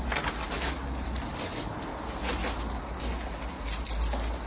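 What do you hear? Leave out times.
Footsteps crunching on gravel, irregular steps of someone walking slowly, over a steady low rumble.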